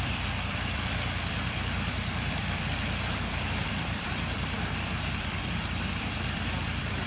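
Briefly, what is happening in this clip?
A single Rolls-Royce Merlin V12 engine of an Avro Lancaster bomber running steadily at low power on a ground run after maintenance, a deep, even drone with no change in speed.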